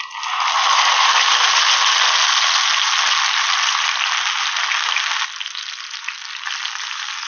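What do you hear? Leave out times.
Hot oil sizzling steadily as a whole masala-coated fish shallow-fries in a nonstick pan.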